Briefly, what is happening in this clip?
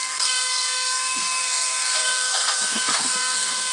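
Electric angle grinder fitted with a sanding drum, running with a steady whine as it sands the curved inside edges of a pine board. Its pitch shifts slightly a few times as it is pressed into the wood.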